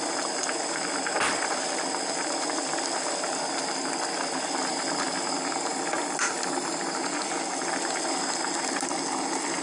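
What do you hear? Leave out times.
Rice and broth simmering in a small hammered aluminium saucepan, a steady bubbling, with a few light clicks and taps scattered through it.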